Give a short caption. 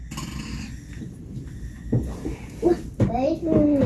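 A young child's voice babbling in short wordless phrases, with a few soft knocks, in a quiet small room.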